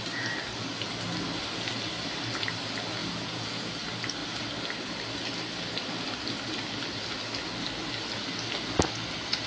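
Oil sizzling in a kadai as onion, green chillies and curry leaves fry, with small scattered crackles. A single sharp click about nine seconds in.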